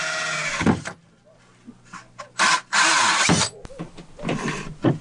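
Cordless drill with a hole saw cutting through a primed shiplap board, its motor giving a steady whine that winds down about half a second in and ends with a knock. After that come scattered handling knocks and two short louder rushes of noise near the middle.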